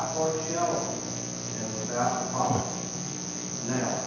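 A man reading scripture aloud, somewhat distant, in two short phrases, over a steady high-pitched hiss.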